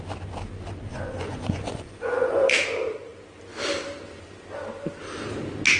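Two sharp finger snaps about three seconds apart, among faint snuffling from a four-week-old Shiba Inu puppy sniffing at a rug.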